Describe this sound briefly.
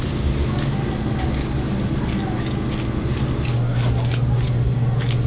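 Kitchen room tone: a steady low hum with a few soft knocks and clicks, and faint voices behind.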